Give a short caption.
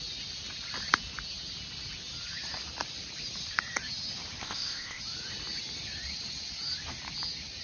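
Woodland insects chirring with a steady high buzz.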